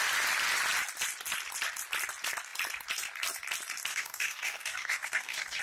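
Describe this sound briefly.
Audience applauding.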